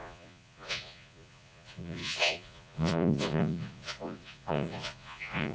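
Irregular knocks, bumps and rustles of people taking their seats at classroom desks and chairs and setting down their things.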